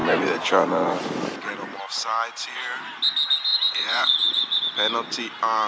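Several people's voices calling out in the background. About three seconds in, a referee's pea whistle blows one long, high, slightly warbling note lasting nearly two seconds, signalling the end of the play.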